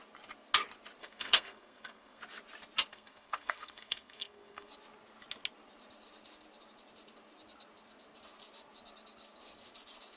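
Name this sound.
power tool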